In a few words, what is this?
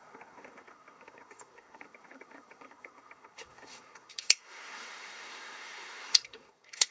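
torch lighter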